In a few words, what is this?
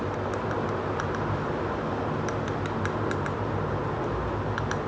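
plastic toy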